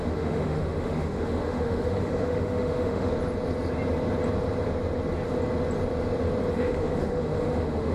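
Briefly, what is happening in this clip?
A 2004 Gillig Low Floor 30-foot transit bus heard from inside the cabin while driving: a steady engine and drivetrain drone with road noise, holding a fairly even pitch.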